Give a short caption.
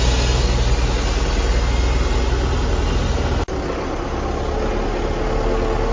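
Farm tractor's diesel engine running steadily as it drives, carrying a bale on its front loader, heard from inside the cab.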